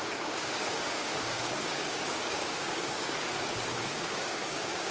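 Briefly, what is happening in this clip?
Small waterfall pouring over rocks into a river.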